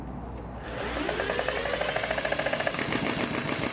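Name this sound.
model diesel engine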